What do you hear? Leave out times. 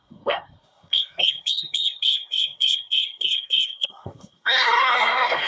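A string of different animal calls edited one after another.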